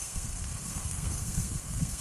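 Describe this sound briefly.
A herd of African savanna elephants walking past close by, heard as an uneven low rumbling noise.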